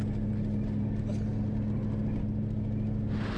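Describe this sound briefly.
Corvette cruising at steady highway speed. Inside the cabin its engine drones steadily.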